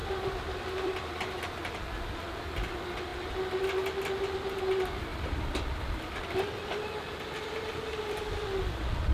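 Electric trailer winch whining steadily under load as it pulls an old Ford pickup up onto a flatbed trailer; it stops about four and a half seconds in and starts again a moment later. Wind rumbles on the microphone, growing louder near the end.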